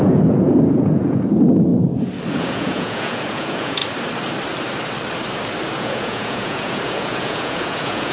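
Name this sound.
rain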